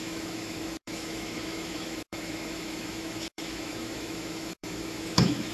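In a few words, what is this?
room tone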